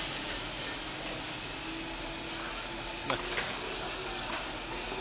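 Steady background hum with a faint murmur of voices, and a few light taps of a mallet on a toy xylophone about halfway through.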